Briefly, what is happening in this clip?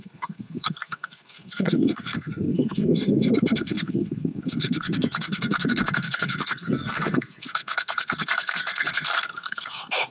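Scraping and rubbing on the brass slip rings of a center pivot irrigation collector ring as they are cleaned by hand.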